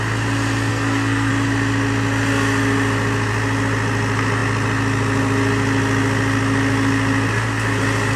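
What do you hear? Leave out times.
Hyundai excavator's diesel engine running steadily.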